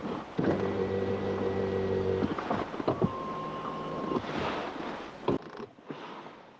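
A small electric motor in the vehicle whirs steadily for about two seconds, with a shorter higher whine a little later, over a steady hiss that cuts off suddenly near the end. A few light clicks and rustles come through as well.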